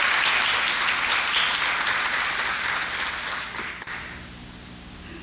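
Audience applauding, the clapping dying away about three and a half seconds in and leaving a faint steady low hum.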